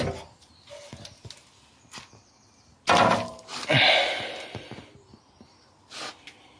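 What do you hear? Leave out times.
Scattered knocks and clunks of tools and parts being handled, with short rustling noises in between.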